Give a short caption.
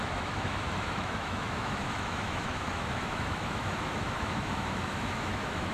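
John Deere X9 1000 combine harvesting corn while unloading on the go into a grain cart pulled alongside by a Fendt 1050 tractor: a steady, even rush of the machines running, with no single sound standing out.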